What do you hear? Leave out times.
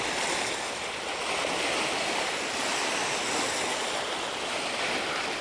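Small lake waves lapping against the shore in a steady, gently swelling wash, with wind blowing over it.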